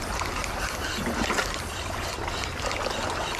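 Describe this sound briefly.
Wind buffeting the microphone, a steady low rumble, over small sea waves lapping and splashing against shoreline rocks with scattered little clicks.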